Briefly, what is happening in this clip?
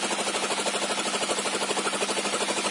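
Sawmill bench saw with a 60 cm zigzag-tooth circular blade ripping a squared timber lengthwise into boards, with the engine that drives it running steadily.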